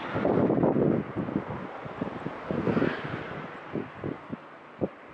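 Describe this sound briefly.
Wind buffeting the microphone in irregular gusts.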